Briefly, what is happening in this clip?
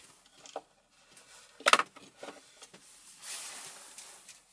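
Things being handled.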